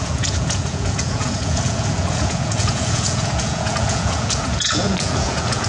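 Scattered rustles and crackles of dry leaf thatch as macaques shift about on it, with one sharper crackle about four and a half seconds in, over a steady low rumble.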